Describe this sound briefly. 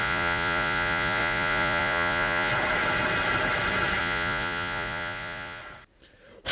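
Metal lathe running steadily, its chuck spinning a brass piston while a hand file is held against it to finish it to size.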